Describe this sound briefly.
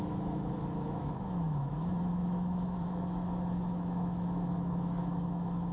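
TVR sports car's engine pulling steadily, heard from inside the cabin over tyre and road noise.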